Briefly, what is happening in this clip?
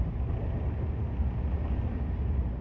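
Steady loud running noise of a moving express train heard at an open coach door: wheels rumbling on the track with rushing air.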